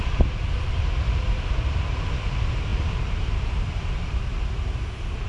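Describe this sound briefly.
Boeing 747-8F's four GEnx turbofan engines running at low taxi thrust.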